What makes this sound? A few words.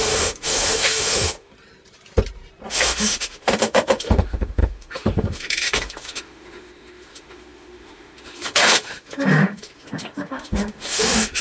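drywall work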